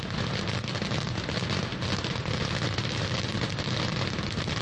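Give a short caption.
Fireworks finale.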